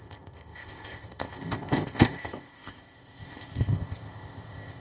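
Sharp clicks, then heavier thumps, of a vehicle door being handled and opened, over a low steady hum.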